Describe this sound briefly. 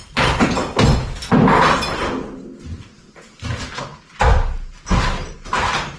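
Hand demolition of an old masonry wall: repeated heavy blows on stone and plaster with clattering rubble. A few scattered knocks come first.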